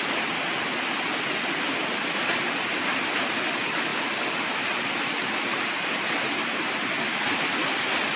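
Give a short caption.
A rocky stream rushing and splashing over and between boulders in small cascades: a steady, unbroken rush of white water.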